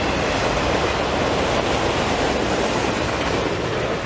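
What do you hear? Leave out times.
Autorack freight cars rolling past at close range: a steady rumble of steel wheels on the rails.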